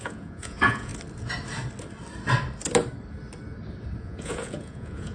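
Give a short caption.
A handful of light, irregular taps and clicks as a hand handles crisp puri shells on a steel plate.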